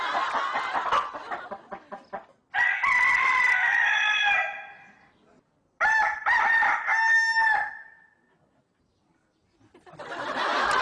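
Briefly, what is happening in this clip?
Rooster crowing.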